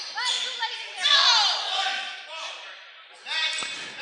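Players' voices and short sneaker squeaks on the hardwood floor, echoing in a gymnasium, with a single basketball bounce near the end.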